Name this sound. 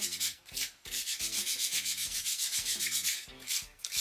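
sandpaper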